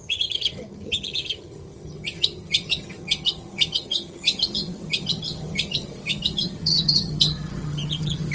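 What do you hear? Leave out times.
Long-tailed shrike (cendet) calling.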